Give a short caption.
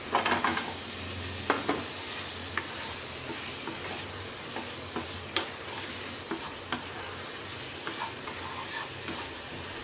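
Small fried potatoes stirred through a spice paste in hot oil in a non-stick wok, a spatula scraping and knocking against the pan over a steady sizzle.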